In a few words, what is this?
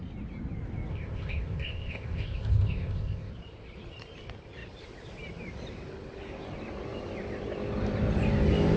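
boat engine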